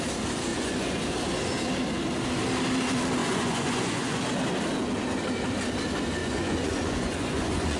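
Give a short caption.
Union Pacific freight train's GE Dash 9 diesel locomotives blowing the air horn as they approach and pass.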